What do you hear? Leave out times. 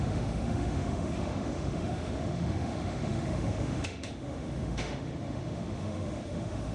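Steady roar of a gas burner flame under a large aluminium pot of boiling stock.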